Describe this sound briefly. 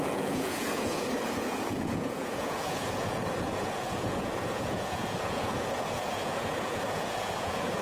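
Electric freight train passing close by, the wagons' wheels clattering over the rail joints.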